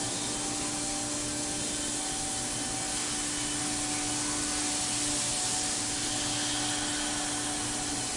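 A 5-axis CNC router spindle runs steadily, cutting a polyethylene part, under a continuous hiss of compressed air blown onto the cutter. A low steady hum sits under the hiss.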